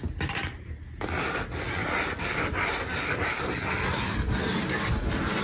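Hand-held sanding block (rubbing stone) rubbed back and forth over a dried microcement base coat, grinding off lumps and imperfections while the coat is still soft. The repeated strokes start about a second in, after two short scrapes.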